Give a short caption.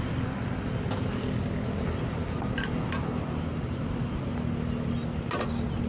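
A few sharp clicks and clinks of cooking utensils.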